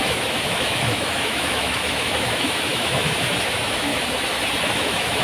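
Swift river current rushing steadily, an even, unbroken sound of fast-flowing water.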